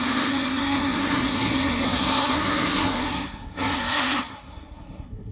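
Norfolk & Western J Class 611 steam locomotive's whistle blowing several tones at once, one long blast of about three and a half seconds and, after a brief break, a short one. A low rumble carries on after the whistle stops.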